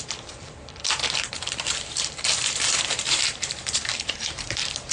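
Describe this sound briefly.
A few light handling knocks.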